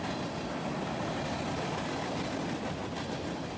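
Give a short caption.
A long freight train of tank cars, covered hoppers and boxcars rolling steadily past close by, its wheels giving a loud, continuous rumble on the rails.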